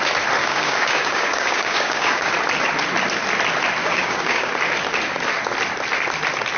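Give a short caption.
Audience applauding: dense clapping from many hands that starts suddenly and holds steady.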